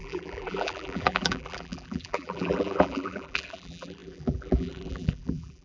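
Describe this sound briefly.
Irregular knocking, scraping and rustling as gear is handled on the deck of a plastic fishing kayak.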